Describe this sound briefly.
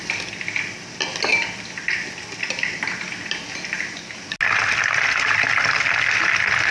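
Water poured into a ceramic bowl of sauce.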